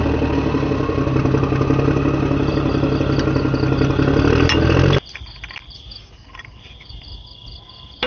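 Tractor engine running steadily at an even idle, then cutting off suddenly about four and a half seconds in, leaving only a faint background.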